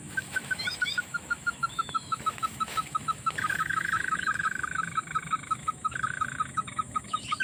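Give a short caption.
Ruddy-breasted crakes calling: long trills of rapid notes, the first falling slowly in pitch.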